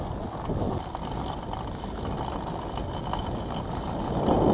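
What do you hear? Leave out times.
Mountain bike ridden fast on a dirt trail: tyre rumble and wind rush on the camera's microphone, with rattling and clicking from the bike over the bumps.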